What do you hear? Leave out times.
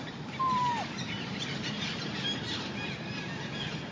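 Small birds chirping and twittering.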